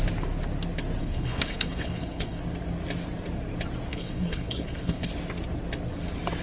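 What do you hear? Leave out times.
Steady low engine and road hum inside a Toyota's cabin in slow city traffic, with light clicks scattered through it.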